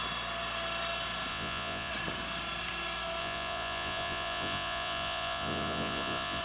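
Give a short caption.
Land Tamer amphibious vehicle's engine running steadily as it moves across the water, a drone made of several steady tones.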